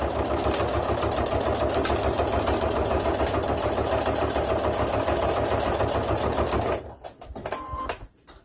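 Sewing machine top-stitching at a steady speed, its needle strokes coming in a fast, even rhythm, then stopping about six and a half seconds in. Two short beeps sound in the pause, and the stitching starts again at the very end.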